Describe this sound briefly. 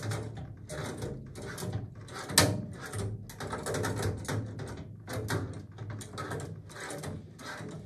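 Work noises in a small room.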